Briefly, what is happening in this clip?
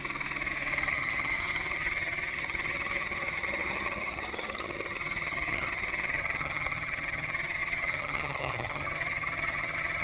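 Helicopter hovering nearby, its engine and rotor running steadily.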